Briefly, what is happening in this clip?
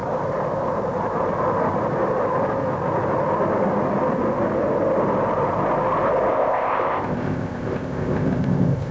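Jet engine noise from the Buran analog aircraft's four turbojet engines in flight, a steady rushing sound.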